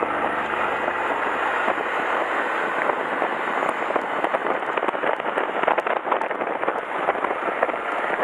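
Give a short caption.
Riding noise from a Yamaha Gear four-stroke scooter under way: a steady rush of wind and road noise with many small crackles, no engine tone standing out.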